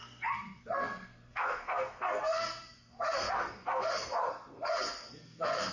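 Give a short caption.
A dog whining and yipping with short high cries.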